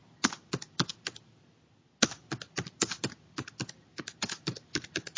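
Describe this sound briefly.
Typing on a computer keyboard: a string of separate key clicks in two runs.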